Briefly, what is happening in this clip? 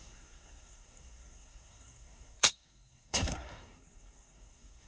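Spring-powered bolt-action airsoft sniper rifle (Double Bell VSR) firing.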